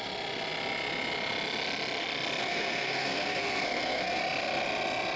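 Steady hiss of a model steam boat's small oscillating-cylinder steam engine and boiler, swelling as the boat passes close and easing off near the end.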